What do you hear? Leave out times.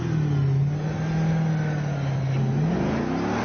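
Chevrolet Corvette Z06 V8 idling steadily.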